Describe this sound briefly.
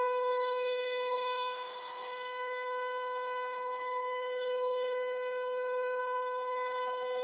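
Federal Signal 508 rotating outdoor warning siren sounding its weekly test: it is still winding up as the sound begins.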